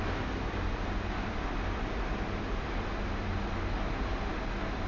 mori tower, skydeck, roppongi, tokyo - below skydeck
machinery and elevator
Tokyo, Japan, 16 November 2013, 19:55